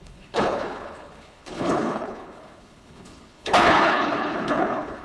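A series of sudden struck hits, each ringing out and fading over about a second. There are three strong ones, the loudest nearly three and a half seconds in, with a few fainter hits between them.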